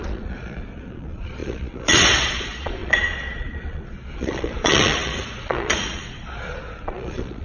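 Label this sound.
barbell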